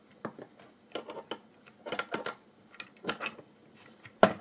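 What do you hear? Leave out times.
Wooden pedal parts and a threaded rod being handled and fitted together: scattered knocks and clicks with several short scraping stretches of metal and wood rubbing.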